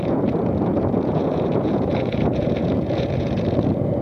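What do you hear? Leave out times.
A cyclocross bike being ridden over rough ground.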